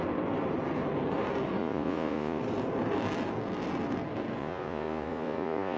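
Lockheed Martin F-22 Raptor's twin Pratt & Whitney F119 turbofan engines, heard as a loud, steady jet rumble as the fighter flies overhead, with a brief rise in hiss about three seconds in.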